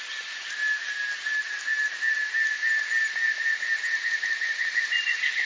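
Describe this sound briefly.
Evening nature ambience: a steady high hiss of insects.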